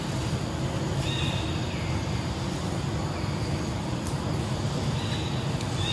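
Outdoor ambience: steady background noise with a low hum, and two brief high-pitched calls, one about a second in and another near the end.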